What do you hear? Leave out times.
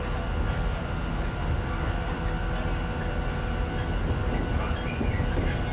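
Steady running noise inside a moving Shinano Railway electric train carriage: a continuous low rumble of wheels on rails, with a few faint steady tones above it.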